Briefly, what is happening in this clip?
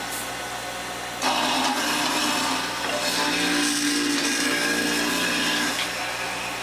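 Electric cutters of Norwalk-type juicers (Norwalk 290 and WHF Model 800) grating whole carrots fed down the feed tube.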